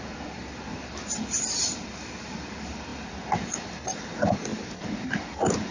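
Computer keyboard keys clicking: about ten separate keystrokes starting about three and a half seconds in, the last one a little apart from the rest. A short hiss comes about one and a half seconds in.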